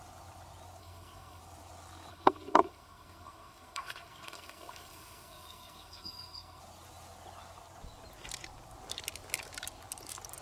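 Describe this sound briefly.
Irregular sharp clicks and knocks of opened freshwater pearl mussel shells and pearls being handled.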